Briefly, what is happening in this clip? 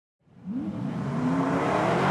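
Engine of a red hot-rod motorized fire drill rig running hard as it races down the track.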